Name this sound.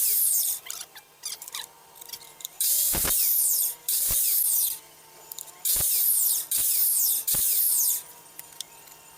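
circular saw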